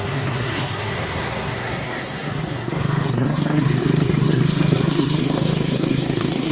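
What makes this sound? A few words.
vehicle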